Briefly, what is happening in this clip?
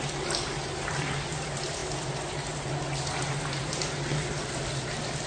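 Water dripping in a wet railway tunnel: a few faint, irregular taps over a steady low hum and hiss.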